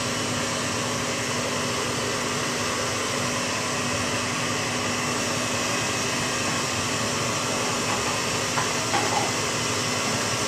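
KitchenAid stand mixer running steadily, whisking egg whites for macarons, a constant whirring hum. A few light clinks come near the end, as a wire whisk goes into a metal saucepan.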